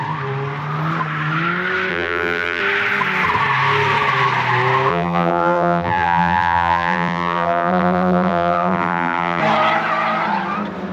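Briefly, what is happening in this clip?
Single-turbo Toyota GT86's flat-four boxer engine revving up and down repeatedly while drifting, with tyres screeching through the slides.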